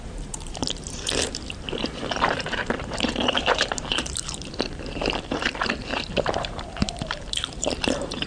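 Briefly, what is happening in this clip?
Close-miked chewing of jajangmyeon (thick noodles in black bean sauce): wet mouth sounds with a steady run of small clicks.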